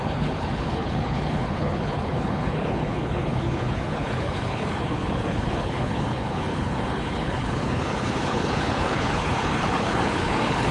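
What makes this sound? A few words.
vehicle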